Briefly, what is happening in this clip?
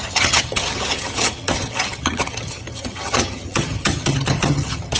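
Paper-wrapped beedi bundles being handled and packed by hand into a small wooden box: paper rustling.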